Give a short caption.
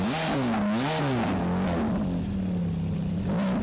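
Ferrari F430's 4.3-litre V8 breathing through a very loud Capristo aftermarket exhaust, revved hard again and again in quick blips that rise and drop sharply.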